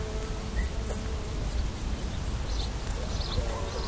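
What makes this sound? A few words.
cricket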